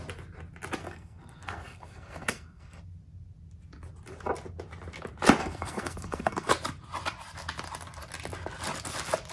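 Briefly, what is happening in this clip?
Plastic packaging bag crinkling and rustling as a metal mounting bracket is unwrapped by hand, with cardboard box handling and a few sharp knocks along the way.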